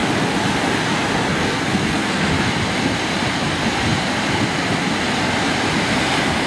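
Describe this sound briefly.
Ocean surf: waves breaking and washing up the shore as one steady rushing noise.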